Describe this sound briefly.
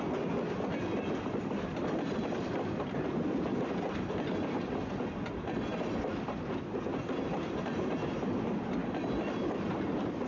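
Loaded and empty freight cars (refrigerated boxcars, boxcars and covered hoppers) rolling past close by: a loud, steady clatter of steel wheels on the rails that holds without a break.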